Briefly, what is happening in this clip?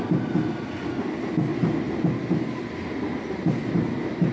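London Underground S Stock train running into the platform, its wheels clattering over the rail joints in a quick run of knocks.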